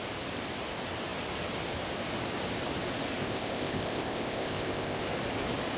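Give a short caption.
Ocean surf washing continuously onto a shore.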